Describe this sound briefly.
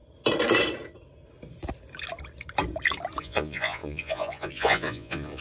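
Home-canned broth splashing into a pot of soup.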